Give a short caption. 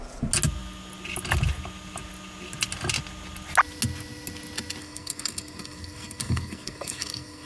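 Mostly near silence with faint, scattered clicks and taps of hands handling a thin cable and small tools on a workbench.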